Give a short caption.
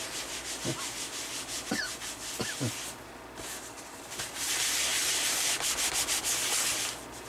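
A paper towel scrubbed hard back and forth across the plastic underside of a ThinkPad T61 laptop, rubbing off sticky label-adhesive residue. It comes in runs of rapid strokes broken by a few short pauses.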